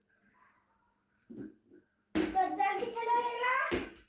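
A boy's long wordless shout, coming in suddenly with a sharp knock after more than two seconds of near silence and rising slightly in pitch as it is held.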